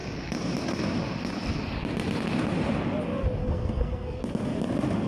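Aerial fireworks display bursting overhead: an irregular string of sharp bangs and crackles over a continuous low rumble.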